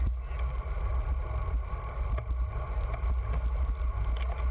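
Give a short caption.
Steady wind rumble on the microphone of a handlebar-mounted camera as a road bike descends at speed.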